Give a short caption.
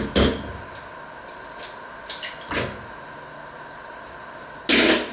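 Sharp knocks and clatters of things being handled in a kitchen out of view.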